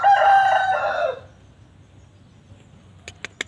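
A rooster crowing once, a loud call about a second and a half long that drops in pitch at its end. Near the end, a quick run of about six sharp clicks.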